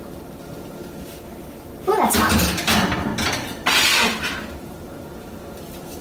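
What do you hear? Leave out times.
Baking dishes being set onto a metal oven rack.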